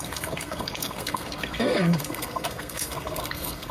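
Thick lasagna soup simmering in a pot on the stove: a quiet, steady run of small irregular bubbling pops.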